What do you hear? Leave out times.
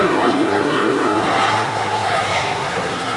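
Triumph TR7 rally car's V8 engine under hard acceleration, its note climbing and dropping back with gear changes. It finishes with one long, steady climb in pitch.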